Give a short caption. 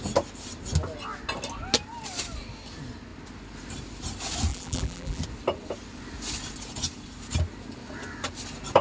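Large knife chopping a small shark on a wooden cutting board.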